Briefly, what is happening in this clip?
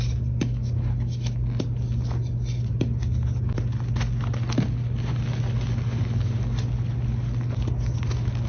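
Hands crushing and crumbling blocks of reformed gym chalk into loose powder: gritty scraping and crackling crunches, with a few sharper snaps. Under it runs a steady low hum.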